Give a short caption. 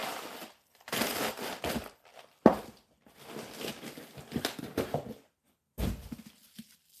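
Paper packing material and plastic bubble wrap crumpling and crinkling in irregular rustling bursts as a box of books is unpacked.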